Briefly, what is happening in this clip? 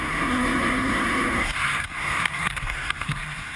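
Honda CRF250R single-cylinder four-stroke motocross engine revving up and falling back again and again as the bike is ridden hard around a dirt track, with short knocks and clicks over the bumps.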